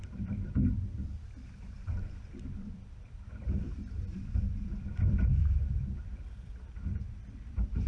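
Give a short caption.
Low, uneven rumbling and buffeting aboard a small boat drifting on choppy sea.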